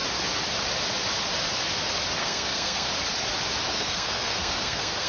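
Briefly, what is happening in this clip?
Steady, even rush of flowing water, with no other sound standing out.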